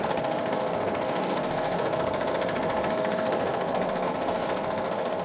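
Film projector running: a rapid, even mechanical clatter with a steady hum, which cuts off suddenly at the end.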